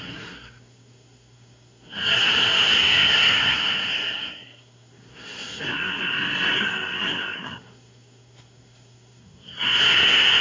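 Slow, even breathing during a held yoga pose: long airy breaths of two to three seconds each, louder and softer in turn, with a short pause between them.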